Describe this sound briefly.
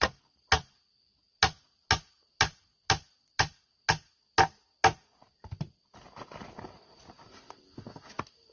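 Steel nails being driven into a wooden beam with the back of an axe head.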